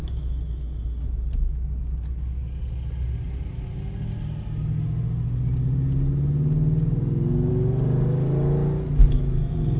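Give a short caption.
2004 Ford Mustang GT's 4.6-litre two-valve V8 through a full aftermarket exhaust, heard from inside the cabin while driving.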